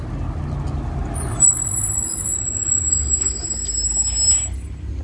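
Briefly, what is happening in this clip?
LiAZ 5292.71 city bus pulling in to a stop: low engine rumble growing as it comes closer.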